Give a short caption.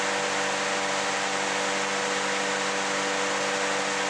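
Steady hiss with a constant hum of several fixed tones underneath, unchanging and without any distinct event.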